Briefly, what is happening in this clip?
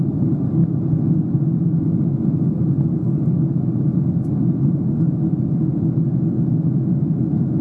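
Steady in-flight cabin noise of a Boeing 777-300ER, heard inside the cabin: the low drone of its GE90 turbofan engines mixed with the rush of air past the fuselage. It holds an even level, with no change in pitch or loudness.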